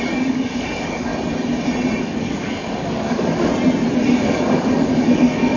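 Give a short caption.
Passenger coaches of an express train rolling past close by: a continuous rumble and clatter of steel wheels on the rails that swells several times as the bogies go by, with faint, thin, high steady tones above it.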